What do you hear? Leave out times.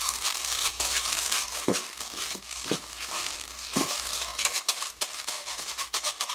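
Thin plastic disposable gloves crinkling as a gloved hand kneads and presses down sticky, risen makgeolli-fermented dough in a stainless steel bowl, with a few soft thuds of the dough against the bowl.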